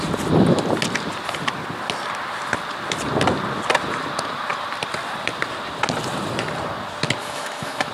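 Footballs being thrown and caught by gloved goalkeepers: sharp, irregular smacks of ball against goalkeeper gloves, roughly one every second.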